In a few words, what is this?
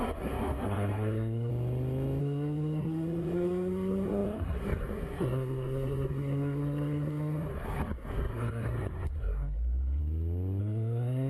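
car exhaust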